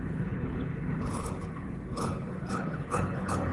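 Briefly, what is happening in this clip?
Large tailor's shears cutting through cotton cloth.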